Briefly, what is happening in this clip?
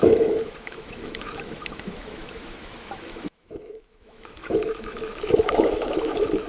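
Water sounds picked up by a snorkeller's camera under water.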